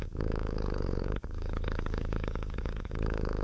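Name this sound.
cat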